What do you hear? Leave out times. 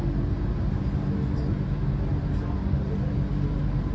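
Electric tram or train running, a steady low rumble and hum.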